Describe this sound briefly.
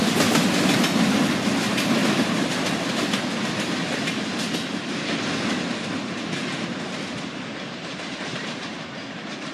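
Freight train cars rolling past close by: a loud, steady rumble of steel wheels on rail with rapid repeated clicks.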